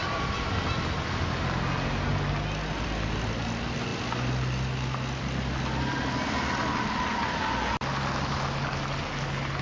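Slow-moving trucks and street traffic, with a steady low engine hum under general road noise. Voices and shouts from the crowd are mixed in.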